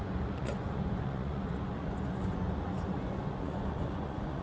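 Steady low rumble of road and engine noise heard inside the cabin of a vehicle moving at highway speed.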